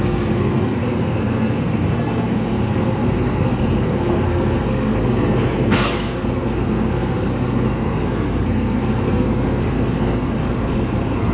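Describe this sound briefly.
Wirtgen W 120 XFi cold milling machine running steadily.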